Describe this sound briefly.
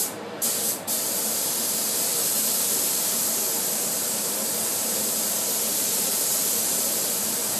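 Compressed-air paint spray gun with a gravity-feed cup, hissing steadily as it sprays paint onto a car's body panels.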